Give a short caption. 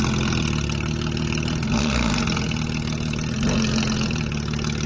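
Porsche 992 GT3 RS's 4.0-litre flat-six with a straight-piped Soul exhaust, revved while stationary.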